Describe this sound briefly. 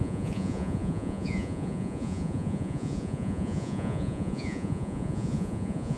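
Garden ambience: a steady low background rumble and a steady high insect buzz.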